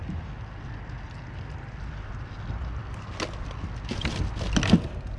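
Handling noise while a sheepshead is unhooked in a mesh landing net: a steady low rumble with a few sharp clicks and scrapes about three seconds in and a cluster more near the end.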